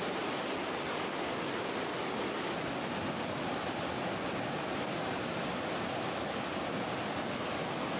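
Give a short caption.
River water rushing over rocks in shallow rapids: a steady, unbroken rush.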